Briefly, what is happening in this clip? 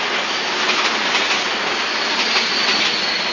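Electric train passing.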